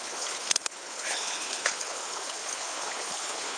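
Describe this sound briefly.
Flowing river water running steadily around the angler.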